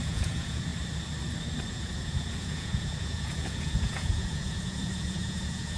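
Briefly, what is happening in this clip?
Outdoor ambience: a steady, high-pitched insect drone over a low rumble, with a few faint clicks.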